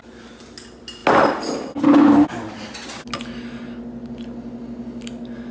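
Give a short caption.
Ceramic bowl and dishes handled.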